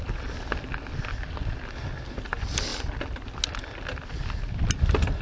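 Santa Cruz Megatower mountain bike descending a dry, rocky dirt trail: wind rumbling on the camera microphone and tyres crunching over gravel, with many scattered sharp clicks and rattles from the bike and stones. A brief hiss about two and a half seconds in.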